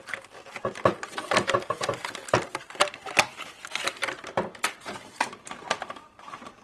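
Irregular clicks, knocks and scrapes of plastic and metal parts being handled as a juicer's control board is worked out of its plastic housing.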